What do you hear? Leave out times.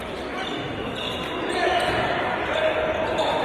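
A handball bouncing on a wooden sports-hall floor during play, amid indistinct shouting voices in a large, echoing hall.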